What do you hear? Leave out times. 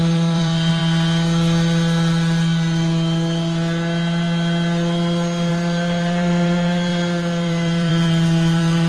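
Electric sander switched on.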